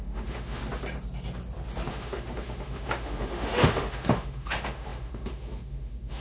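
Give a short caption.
Handling noises from unpacking a suitcase: plastic wrapping rustling and crinkling with light knocks and clicks.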